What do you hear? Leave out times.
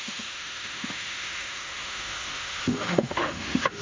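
Chicken pieces sizzling in hot oil in a large aluminium pot, a steady hiss.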